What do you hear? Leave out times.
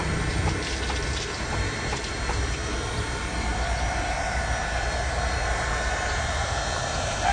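A small 12-volt DC solar surface water pump runs steadily, its outlet pipe pouring a stream of water onto wet concrete.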